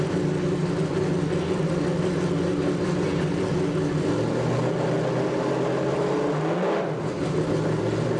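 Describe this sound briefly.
Matech Ford GT GT1 race car's V8 idling steadily while warming up. The pitch wavers slightly with a few small blips of the throttle.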